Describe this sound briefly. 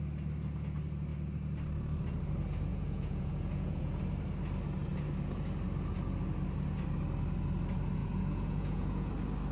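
JCB backhoe loader's diesel engine running steadily at close range.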